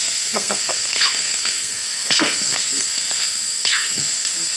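Chopped vegetables sizzling in hot oil in a large metal wok as they are stir-fried, with a steady hiss and the metal spatula clacking and scraping against the pan.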